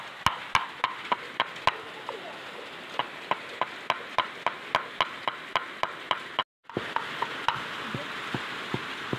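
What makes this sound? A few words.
cleaver chopping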